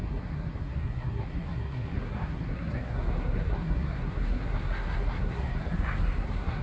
Sec., Zhongxiao E. Rd., Xinyi Dist., Taipei City - soundwalk
Taipei City, Xinyi District, 基隆路地下道